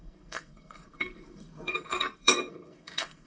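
A dog's teeth and muzzle knocking against a ceramic plate as it tries to pick up a squid ring: about seven short, irregular clinks with a brief ring.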